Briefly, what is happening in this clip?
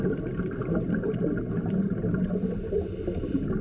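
Scuba regulator breathing and bubbles heard underwater.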